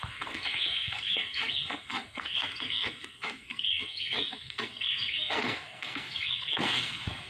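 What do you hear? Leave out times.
Long-poled harvesting sickle cutting at oil palm fronds: irregular rustling and cracking of the fronds.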